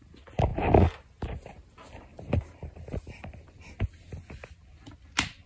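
A Pomeranian growling, with the loudest stretch about half a second in, while gripping a rubber toy in its jaws. Small clicks and gnawing sounds of teeth on the rubber run through, and there is one sharp click near the end.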